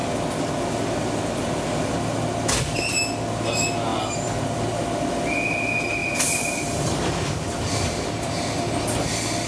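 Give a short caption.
Enshu Railway electric local train running on the rails, a steady rumble and hum from motors and wheels.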